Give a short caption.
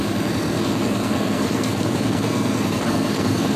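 Fire engine's diesel engine idling steadily.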